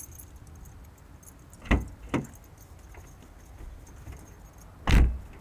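Two sharp knocks close together about two seconds in, then a heavy thud about five seconds in: a car door being opened and slammed shut, with the impacts carried through the body to a camera mounted on the outside of the car.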